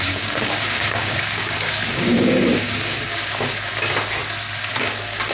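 Coconut milk sizzling and crackling in a hot wok, with scattered pops over a steady hiss. A brief low hum sounds about two seconds in.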